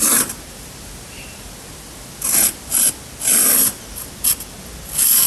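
Graphite pencil sketching on watercolour paper: about five short scratchy strokes, the longest and loudest about three and a half seconds in.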